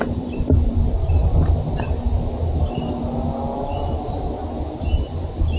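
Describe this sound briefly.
Steady high insect chorus trilling continuously in the woods, over a low rumble. A few sharp knocks break through.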